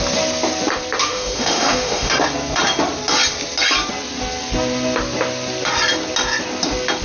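A metal spatula and spoon scraping and clinking irregularly against two pans while sliced onions fry in oil with a light sizzle.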